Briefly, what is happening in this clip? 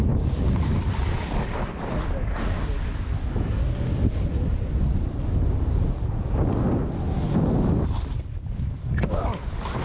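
Wind buffeting the microphone of a moving skier's camera.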